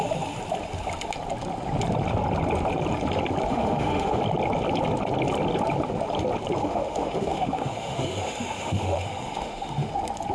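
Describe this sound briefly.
Scuba regulator breathing heard underwater through the camera housing.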